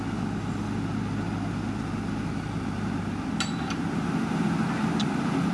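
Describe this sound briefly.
Diesel engine of heavy road-building machinery running steadily.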